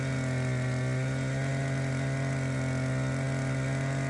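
26cc brush-cutter engine running steadily at a constant high speed just after a pull start, pitch dropping right at the end. It will not yet run up to full throttle, which the seller puts down to a carburettor not yet adjusted.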